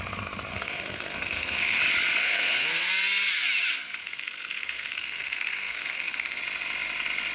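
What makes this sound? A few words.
chainsaw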